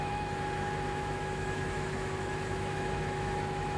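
Steady machinery-like hum with a constant whine made of a few held tones, unchanging throughout.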